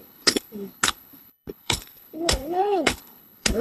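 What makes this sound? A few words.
strikes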